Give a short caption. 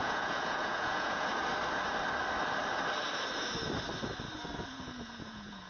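Model jet's JetCat turbine running steadily with a loud rush and high whine.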